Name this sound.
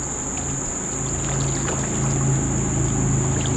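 insects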